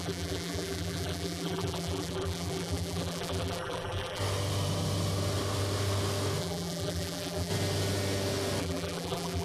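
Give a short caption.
Paramotor engine and propeller running steadily at full power through the takeoff run and climb, after revving up just before.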